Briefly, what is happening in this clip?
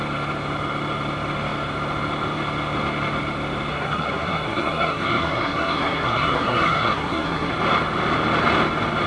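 ATV engine running steadily under way.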